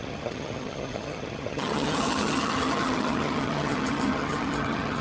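Steady city traffic noise, cutting abruptly about two seconds in to a louder, fuller stretch of street noise.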